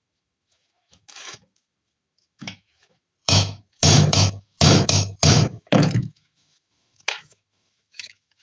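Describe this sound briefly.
Hammer blows on the sickle's metal collar around its wooden handle, struck against a steel anvil block, with a faint metallic ring.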